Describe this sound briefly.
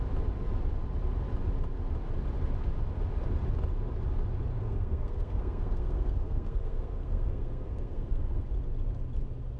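1965 Jaguar E-Type's straight-six engine, heard from inside the cabin while driving, through a straight-through Bell sport muffler.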